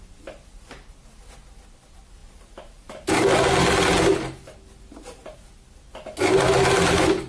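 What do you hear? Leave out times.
HomeDecor 1015 electric sewing machine stitching a seam in four short runs.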